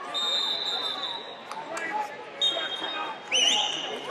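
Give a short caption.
Referee whistles blowing four short blasts spread through the gymnasium, one sliding up in pitch as it starts, over coaches and spectators shouting.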